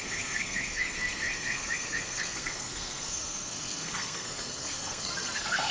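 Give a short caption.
Forest ambience of several songbirds calling: rapid trills and short whistled glides, over a high chirp repeated at an even pace throughout.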